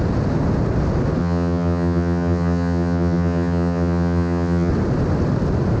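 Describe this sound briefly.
Fountain 47 powerboat running fast across open water: the steady rush of its triple Mercury 1350 engines blended with wind and water noise over the bow, unchanging throughout.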